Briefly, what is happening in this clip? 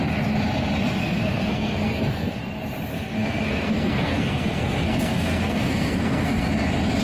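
Freight train cars rolling past close by: a loud, steady rumble of steel wheels on the rails.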